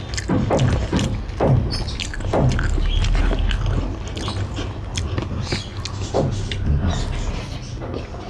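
Close-miked eating sounds: a person chewing a mouthful of rice and chicken curry, with repeated wet mouth clicks and smacks about once or twice a second, over a low steady hum.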